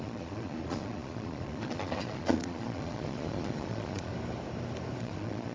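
Guardian 5-ton central air conditioner condensing unit running steadily: a low compressor hum under the rush of the condenser fan, with a sharp click about two seconds in.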